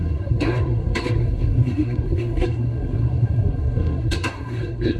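A spoon scraping food from a cast-iron skillet and clinking against the skillet and the steel Instant Pot, with several sharp, ringing clinks, over a steady low hum.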